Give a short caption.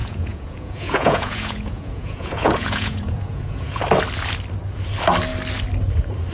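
Rubber squeegee dragged in repeated strokes through a soaked shag rug, squeezing water and foam out of the pile.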